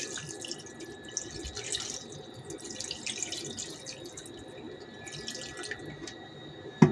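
Water poured from a plastic bottle into a metal cooking pot of soaked chickpeas and mutton, a faint trickling and splashing that thins out about six seconds in. A single sharp knock near the end.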